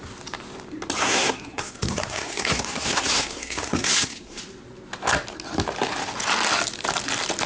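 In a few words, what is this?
card pack wrapper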